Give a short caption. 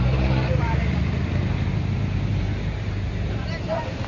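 Motor vehicle engine running close by on the road.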